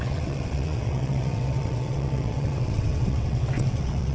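Chevrolet Silverado's 3.0 L Duramax inline-six turbodiesel idling, a steady low even hum that is very quiet for a diesel.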